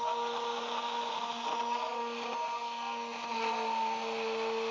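Budget stick blender running steadily in a tall container, its blade held near the bottom to draw oil into egg yolk as aioli emulsifies. The motor hum steps up slightly in pitch about three and a half seconds in.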